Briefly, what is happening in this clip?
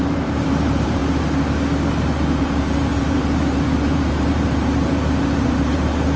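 Heil 5000 rear-loader garbage truck running its hydraulic packing cycle, the engine held at raised revs to drive the packer blade as it compacts a Christmas tree in the hopper: a steady drone with a low hum.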